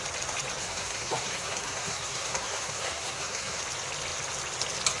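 Chicken frying in ghee in an open pan, a steady sizzling hiss, over a low steady hum, with a few faint clicks.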